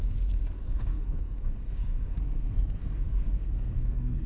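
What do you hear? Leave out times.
Toyota 4Runner driving, a steady low rumble of engine and tyres with a few faint clicks. It runs free of the tapping noise that the driver had traced and fixed.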